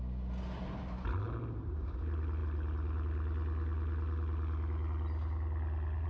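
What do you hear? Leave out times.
Dodge Challenger Scat Pack's 392 (6.4-litre) Hemi V8 running through an exhaust with its mid mufflers deleted.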